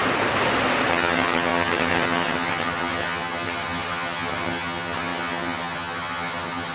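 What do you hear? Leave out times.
Heavy rain falling steadily.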